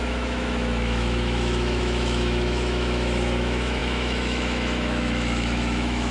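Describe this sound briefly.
A large engine running steadily at a constant speed, with a few sharp knocks or clicks.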